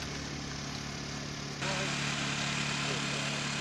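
Small portable generator engine running steadily with a low hum. About two seconds in, it gets suddenly louder, and a rushing hiss joins it.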